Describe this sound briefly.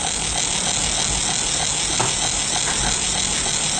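Unipolar stepper motor stepping continuously with a fast, even ratcheting buzz.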